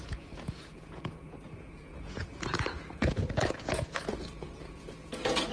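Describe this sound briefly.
Scattered knocks and clicks from a beagle and a Pomeranian moving on a wooden floor.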